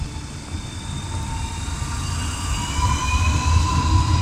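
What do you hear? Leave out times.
Renfe Class 465 Civia electric multiple unit, two units coupled, pulling away from a stop.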